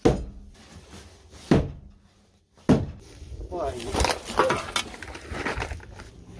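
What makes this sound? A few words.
hammer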